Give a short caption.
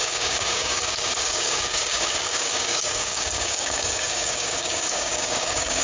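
Cut potato strips frying in a deep fryer's hot oil.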